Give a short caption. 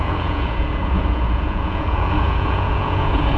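Motorcycle engine idling low and steady.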